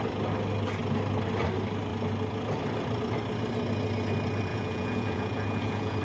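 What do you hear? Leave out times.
Heavy construction-machine diesel engine running steadily, a constant low drone with scattered faint clicks.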